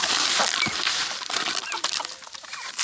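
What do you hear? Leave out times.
Chickens clucking while pecking cracked-corn feed from a rubber feeder, with many sharp clicks of beaks and feed falling into the feeder.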